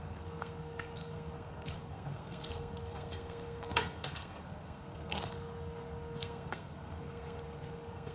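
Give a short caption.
A person biting and chewing an ice cream waffle cone, the wafer crunching in sharp bursts.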